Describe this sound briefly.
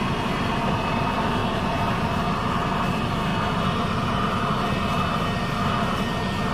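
Philips FC6141 12-volt handheld car vacuum cleaner running steadily with its brush attachment, a continuous motor whine over rushing suction air as it picks up dust from the car floor mat. The airflow sound shifts a little from moment to moment as the nozzle moves over the mat.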